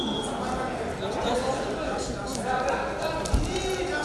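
Voices of coaches and spectators in a large sports hall, echoing, with a single dull thud on the wrestling mat about three and a half seconds in.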